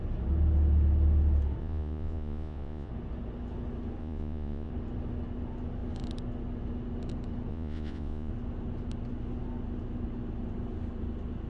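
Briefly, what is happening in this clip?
Mitsubishi Fuso Aerostar city bus (2PG-MP38FK) heard from inside the cabin, its diesel engine running at low speed with a steady low hum.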